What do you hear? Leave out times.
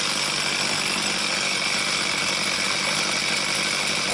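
A chainsaw on an Alaskan chainsaw mill ripping a slab lengthwise through a Norway pine log.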